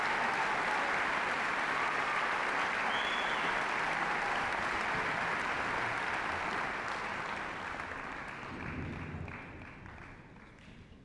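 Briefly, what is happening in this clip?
Audience applauding.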